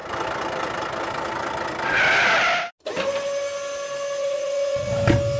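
Truck engine running, then, after a sudden cut about three seconds in, a steady high whine like a hydraulic lift as the toy garbage truck's side lift arm raises a wheelie bin. A low rumble and a single clack come in about five seconds in.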